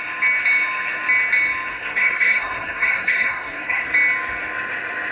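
HO-scale Walthers F7A and F7B diesel locomotives running past, their Tsunami sound decoders playing EMD diesel engine sound through the small onboard speakers. Paired clicks repeat about once a second, like wheels crossing rail joints.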